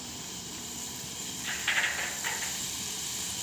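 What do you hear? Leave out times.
Caterpillar hydraulic excavator engine running steadily while it digs broken rock.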